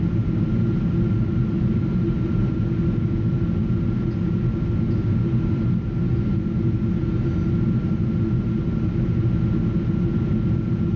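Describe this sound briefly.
Cabin noise of a Boeing 777-200ER in flight shortly after takeoff, heard from a window seat: its Rolls-Royce Trent engines and the airflow make a loud, even, deep rumble with a thin, steady high tone above it.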